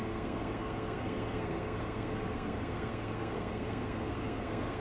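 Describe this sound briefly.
Steady engine and road noise inside a moving vehicle cruising on a paved road, a constant low hum that does not change.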